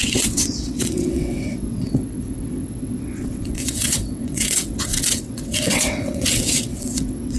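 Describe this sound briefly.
Serrated knife slicing through a raw onion held in the hand, a quick run of short, crisp crunching cuts in irregular bursts with brief pauses. A faint steady low hum sits underneath.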